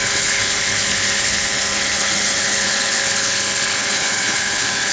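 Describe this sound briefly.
Cordless USB-C airbrush's built-in mini compressor running steadily while it sprays paint.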